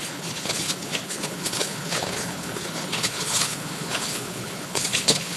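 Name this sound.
paper card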